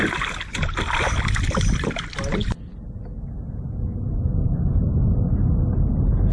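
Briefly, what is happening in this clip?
Water sloshing against a kayak hull with wind on the microphone, broken by a few sharp knocks and splashes.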